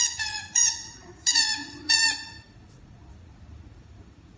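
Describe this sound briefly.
A puppy's squeaky ball toy squeaking in a quick series of about six short squeaks as the puppy chews and squeezes it, with a breathy hiss of air among the first squeaks.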